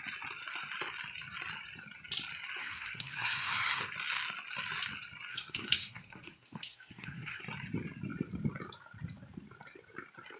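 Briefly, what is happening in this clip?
Heavy rain pouring, a steady hiss full of close drips and splatters of drops.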